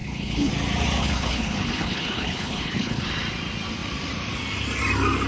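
Street traffic noise: the steady rumble of passing vehicles' engines and tyres, swelling slightly about four and a half seconds in.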